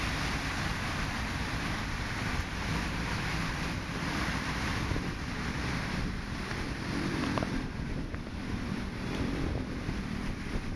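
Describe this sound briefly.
Storm wind buffeting the microphone with a steady low rumble, over choppy sea waves washing onto a rubble shore.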